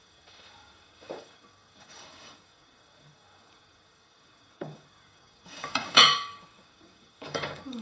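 Kitchen utensils knocking against a pan and a plate: a few light knocks, then a louder ringing clink about five and a half seconds in.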